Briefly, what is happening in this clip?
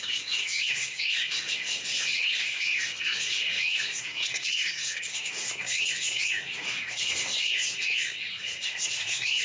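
A colony of budgerigars chattering, many short high chirps and calls overlapping without a break.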